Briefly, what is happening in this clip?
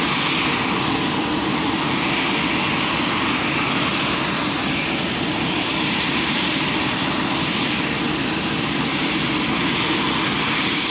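Steady jet aircraft noise on an airport apron, a continuous rush and whine.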